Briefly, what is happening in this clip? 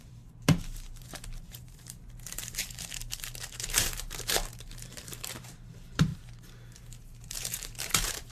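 Foil trading-card packs of 2013 Innovation basketball being torn open and crinkled by hand, with the cards inside handled, in repeated rustling bursts.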